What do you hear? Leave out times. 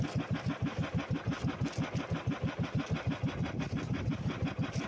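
Outrigger fishing boat's engine running steadily under way, with an even, rapid throb.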